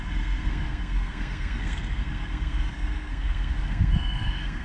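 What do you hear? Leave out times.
ScotRail Class 158 diesel multiple unit idling at a station platform, a steady low engine hum.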